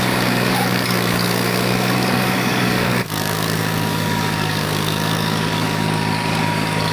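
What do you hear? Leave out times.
Old Massey Ferguson tractor engine running steadily while pulling a plough.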